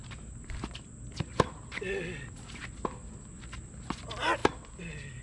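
Tennis rally on a hard court: a racket strikes the ball with a sharp pop twice, about three seconds apart, with softer ball bounces and hits between. Short squeaks of shoes on the court surface come between the shots.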